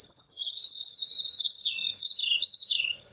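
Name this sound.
bird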